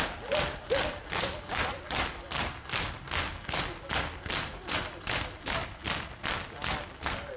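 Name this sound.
chest beating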